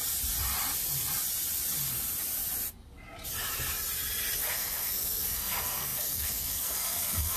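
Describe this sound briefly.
Gravity-feed airbrush spraying a light fog coat of thinned enamel paint: a steady hiss of air, run at a high pressure of about 40 psi.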